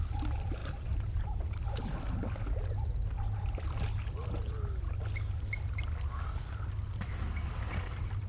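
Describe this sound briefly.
A hippo wading into shallow water and swimming off, with water sloshing around its body. Scattered short bird calls and a steady low rumble run underneath.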